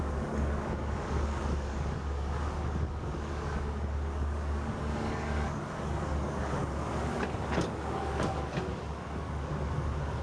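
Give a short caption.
Cummins 8.3-litre six-cylinder diesel engine of a Ford LT8000 dump truck idling steadily with a deep drone.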